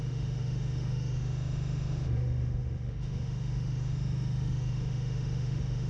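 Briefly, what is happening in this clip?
Triumph Street Cup's 900 cc parallel-twin engine running under way, its air-intake snorkel removed.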